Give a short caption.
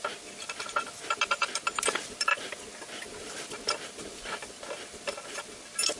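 Irregular small metal clicks, taps and scrapes as a metal engine bracket and its bolts are handled and offered up by hand.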